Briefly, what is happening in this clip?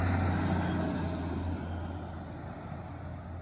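1941 Mack FP logging truck driving past.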